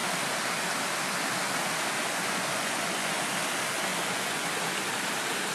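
A small creek rushing over mossy rock ledges and little cascades, a steady rush of water.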